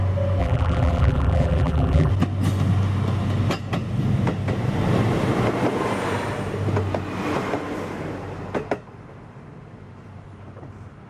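A JR Kyushu KiHa 200 series diesel railcar passing close by. A low diesel engine drone gives way to a loud rush of wheels on rail, with clicks in quick pairs as the bogies cross rail joints. The sound cuts off fairly suddenly about eight and a half seconds in, once the train has gone by.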